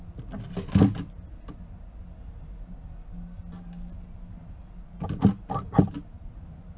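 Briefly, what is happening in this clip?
Small hand tools and plastic tablet parts clicking and clattering as they are handled and set down on a workbench during tablet disassembly.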